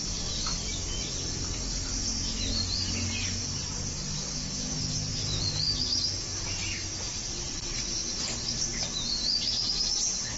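Steady high-pitched insect chorus, with a bird chirping now and then; a quick run of rising chirps comes near the end.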